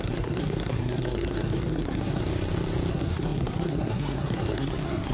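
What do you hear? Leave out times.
Motorbike engine running while riding in heavy traffic, mixed with the engines of the cars, jeepneys and motorbikes around it, over a steady low rumble.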